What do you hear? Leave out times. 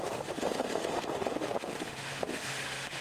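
Small Kumiai farm tractor's diesel engine running steadily as it pulls a loaded concrete-mixer trailer.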